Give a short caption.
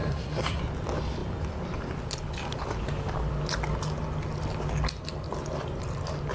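Eating sounds of two people eating rice and curry with their hands: chewing with many short, scattered wet clicks, over a steady low hum.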